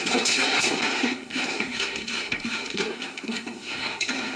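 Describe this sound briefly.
Wooden spatula stirring unpopped popcorn kernels in hot oil in a heavy-bottomed biryani pot on high flame: the hard kernels rattle and scrape across the pan.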